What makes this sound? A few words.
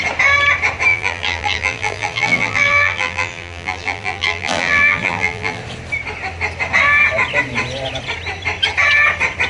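fowl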